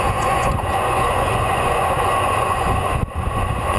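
Steady wind rush over the microphone of a bike-mounted camera on a road bike moving at speed, mixed with road noise. It cuts off abruptly at the end.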